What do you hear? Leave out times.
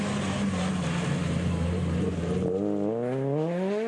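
Peugeot 208 rally car's engine revving hard, its pitch climbing steeply as it accelerates and dropping between gears over several passes.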